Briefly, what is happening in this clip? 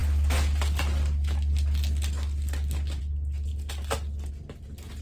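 Paper envelope crinkling as it is handled and slit open with a small knife, with a few sharp clicks.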